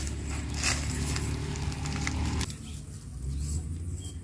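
Rustling and light clicking of a nylon cast net and its chain weights being lifted and shaken out by hand. A low steady rumble under it stops a little over halfway through.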